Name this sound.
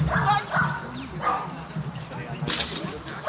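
dog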